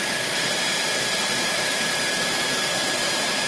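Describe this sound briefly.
Mitsubishi F-2 fighter's F110 turbofan running steadily on the ground during an engine run-up: an even jet noise with a steady high whine over it.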